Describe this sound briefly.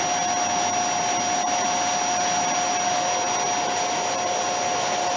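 Vacuum cleaner running steadily.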